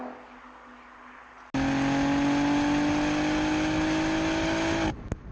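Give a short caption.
Audi RS4 B5's 2.7-litre twin-turbo V6 accelerating hard through the gears: the revs climb steadily and drop back at each upshift, over several clips joined by sudden cuts.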